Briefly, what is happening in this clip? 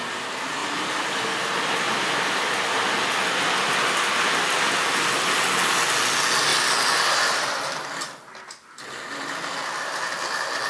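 American Flyer S-gauge model trains running on the layout: a steady whir of the motor and wheels rolling on the track.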